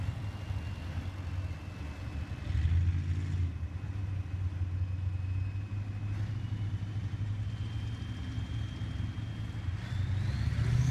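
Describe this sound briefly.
Competition pulling tractor's engine ticking over.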